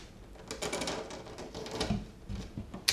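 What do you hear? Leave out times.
Argus monitor lizard feeding on a hamster in a bathtub: irregular clicks and scrapes from its claws on the tub and its jaws working the prey, with a few sharper, louder clicks and some brief bursts of scraping.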